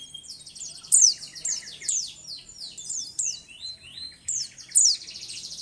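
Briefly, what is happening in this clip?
Female white-eye (pleci) in breeding condition calling.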